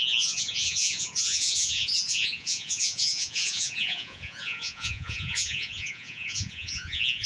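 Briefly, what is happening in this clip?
A flock of small cage birds in an aviary chirping and chattering continuously, many high-pitched calls overlapping.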